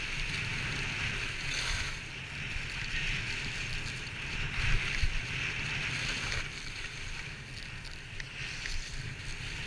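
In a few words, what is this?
skis on snow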